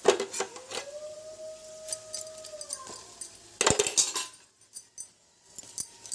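A dog gives one long howl of about two seconds, a steady tone that sags at the end. Sharp clicks and scrapes of a utensil on a griddle are heard around it, loudest about four seconds in and near the end.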